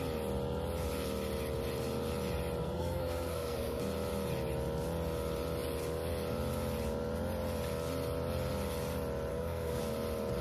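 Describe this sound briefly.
A 42cc backpack brush cutter's engine running steadily at high speed while its blade cuts through tall grass, its pitch wavering slightly as the load changes.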